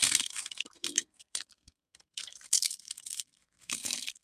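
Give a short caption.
Crisp papad crackling as it is broken and crumbled by hand over a plate of rice, mixed with crunchy chewing. The sound comes as irregular crisp crackles.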